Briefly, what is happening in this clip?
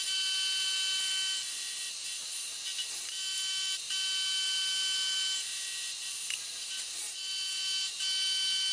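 Vertical milling machine cutting a rounded edge on a metal plate with an end mill, the workpiece turned on a rotary table.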